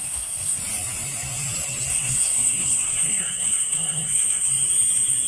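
Lit firework fuse burning with a steady hiss.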